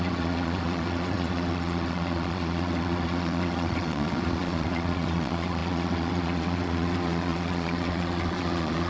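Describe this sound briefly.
Gleaner combine's engine running steadily at idle, a dense unchanging mechanical hum.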